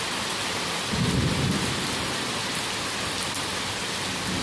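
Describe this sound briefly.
Thunderstorm in a forest: steady rain hissing throughout.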